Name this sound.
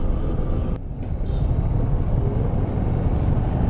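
motorcycle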